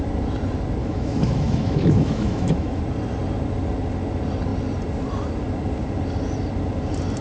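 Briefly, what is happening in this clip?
Steady low rumble heard from inside a car in the rain.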